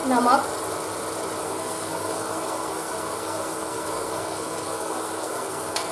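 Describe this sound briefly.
Tomato and onion masala frying in oil in a kadhai, a steady sizzling and bubbling with a low steady hum underneath.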